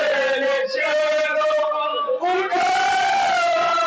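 A group of men loudly chanting a noha, a Shia lament, together, in long held sung lines. The singing breaks briefly about a second in and again just past two seconds.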